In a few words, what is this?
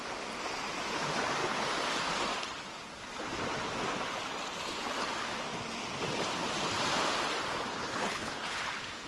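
ocean waves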